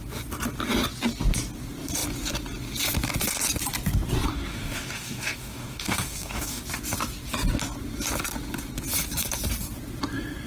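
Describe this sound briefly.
Trading cards and foil card packs being handled: scattered light clicks and soft rustles.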